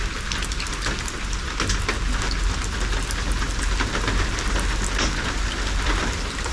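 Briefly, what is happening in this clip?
Steady rain falling, with a few louder single drops striking a surface.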